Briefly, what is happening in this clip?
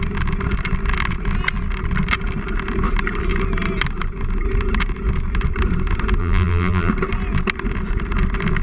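Wheels rolling fast over a dirt trail: a steady rumble with many small clicks and rattles from the bike or scooter over the bumps.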